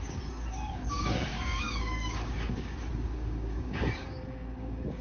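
Volvo EC210DL long-reach excavator working: the diesel engine runs steadily under load while the hydraulics swing the boom and lift the bucket. Short high-pitched squeals come at the start, after about a second and near the end.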